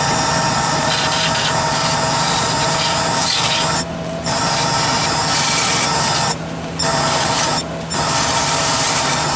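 Wood lathe running with a steady motor hum while a handheld turning tool cuts the spinning urn lid, a rasping hiss. The cutting breaks off briefly three times, about four, six and a half and eight seconds in, while the hum carries on.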